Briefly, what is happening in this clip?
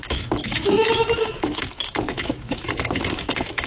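Budgerigars pecking and husking seed on a board cage floor: many small, irregular clicks and taps, with a few short chirps now and then.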